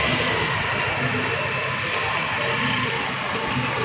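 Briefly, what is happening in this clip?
Night street traffic.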